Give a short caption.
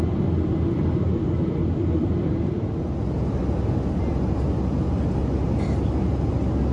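Steady, loud roar of a Boeing 737-800 in flight heard from inside the cabin: the CFM56-7B engines and the air rushing past the fuselage.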